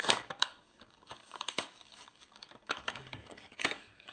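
Clear plastic blister packaging on a die-cast toy car's card crinkling and crackling as it is handled, in a series of irregular clicks and crackles.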